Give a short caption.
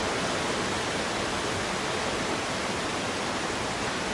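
Steady rush of creek water and waterfall.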